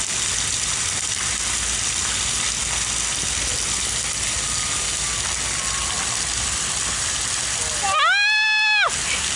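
Splash pad ground jet spraying water onto wet pavement with a steady hiss. Near the end, a loud, high-pitched shriek about a second long as someone gets splashed.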